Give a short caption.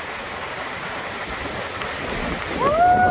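Glacial meltwater river rushing in a torrent over boulders.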